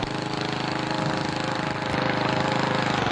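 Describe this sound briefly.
A small engine running steadily, with a heavy hiss over it.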